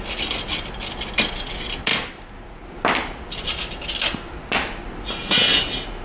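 Metal band clamps being worked loose and pulled off a metal fuel pump bracket: a handful of scattered metallic clicks and clinks, with a longer scrape about five and a half seconds in, the loudest sound.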